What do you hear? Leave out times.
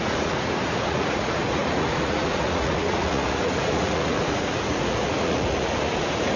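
Johnston Creek rushing through a narrow limestone canyon below: a steady, loud, unbroken wash of white water.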